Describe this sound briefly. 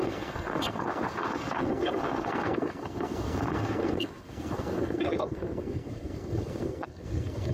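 A vehicle running along a road, its low rumble mixed with wind buffeting the microphone.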